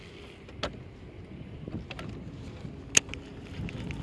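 Steady wind noise over open water, with two sharp clicks, one just under a second in and one about three seconds in, from handling a baitcasting rod and reel during the retrieve.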